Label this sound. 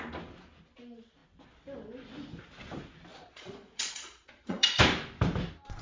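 drill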